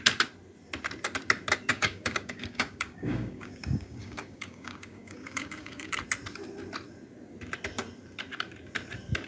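Computer keyboard typing in quick bursts of keystrokes with short pauses between them, with one dull thump about four seconds in.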